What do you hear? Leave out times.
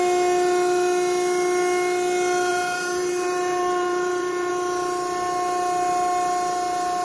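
The hydraulic power unit of an SP Industries VB-60 vertical cardboard baler running, a steady droning whine with a few even overtones that swells and eases slightly but holds its pitch.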